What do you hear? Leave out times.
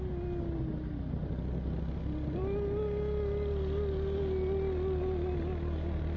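Two long, wavering ghost-like wails in a voice-like note.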